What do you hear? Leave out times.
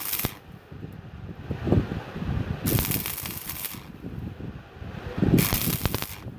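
Stick (arc) welding on steel.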